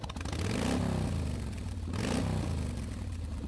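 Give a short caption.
Kawasaki Mean Streak's V-twin, on Vance & Hines Straight Shots straight pipes, being started.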